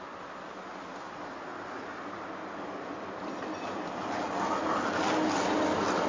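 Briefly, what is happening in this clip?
A tram passing close by.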